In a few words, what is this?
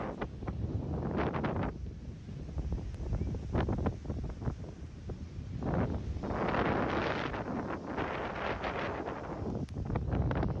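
wind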